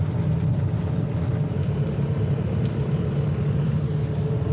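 Small camper van driving, heard from inside the cab: a steady low engine and road rumble.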